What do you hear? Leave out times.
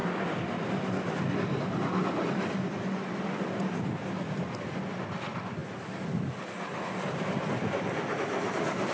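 Saxon-Meyer narrow-gauge steam locomotive hauling a freight train past on street track.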